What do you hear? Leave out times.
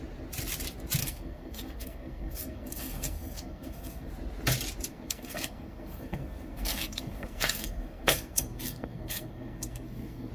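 Metal tongs clicking and scraping on a foil-lined baking sheet as breaded chicken nugget pieces are turned over one by one.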